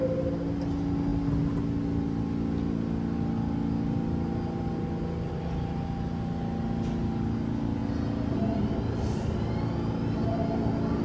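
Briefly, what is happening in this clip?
R46 subway train standing at the platform, its equipment giving a steady hum.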